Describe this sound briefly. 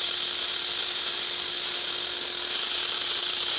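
Gas metal arc (MIG) welding of aluminum sheet with ER4043 wire under argon shielding gas: the arc crackles steadily in short-circuiting transfer, less frequent and less harsh than at the lowest setting, a sign the voltage is still a little low.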